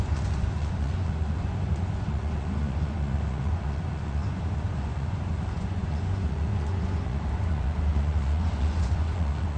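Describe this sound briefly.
Inside a moving bus: a steady low engine and drive rumble with road noise, and a few short rattles from the bus body.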